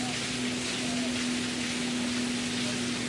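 Steady background hiss with a constant low hum underneath; no distinct event stands out.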